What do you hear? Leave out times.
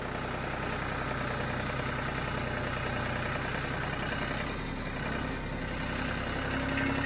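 John Deere 5055D tractor's three-cylinder diesel engine running steadily while driving, heard from the operator's seat.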